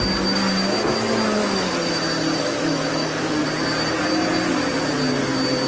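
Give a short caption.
Upright vacuum cleaner running over carpet, its motor tone wavering up and down as it is pushed along.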